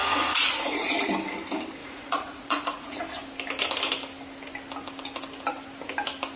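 Small battery-powered electric pump humming as it pumps cider through its tube into a plastic funnel, then stopping with a sharp click under half a second in. Afterwards, scattered light clicks and taps of the plastic funnel and tube against the glass bottles.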